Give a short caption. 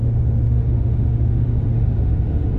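Inside a moving car: a steady low rumble of tyres and engine at road speed. Faint, indistinct talking comes through over it a few times.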